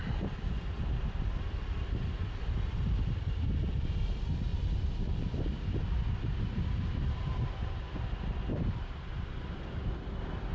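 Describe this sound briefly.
Wind buffeting the microphone, a gusty low rumble, with a faint steady hum underneath.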